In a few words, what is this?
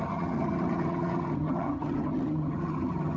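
car exhaust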